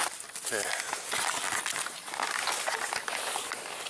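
Handling noise from a camera being moved about: irregular small clicks and crinkling rustles. A faint short falling voice sound, like a groan, comes under a second in.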